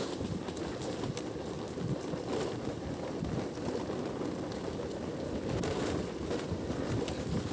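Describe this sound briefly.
Wind buffeting the microphone, a steady low rumble while moving along a rough dirt track.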